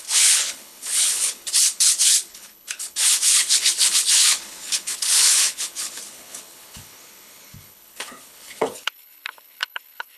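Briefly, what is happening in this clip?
Metal files handled with a gloved hand on a towel.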